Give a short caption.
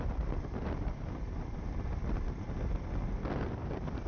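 Wind buffeting the microphone of a moving motorcycle, with the motorcycle's engine running underneath.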